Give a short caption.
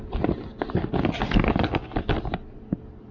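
Packaging of fishing lures being handled and torn open by hand, crinkling and tearing in several bursts with sharp clicks among them.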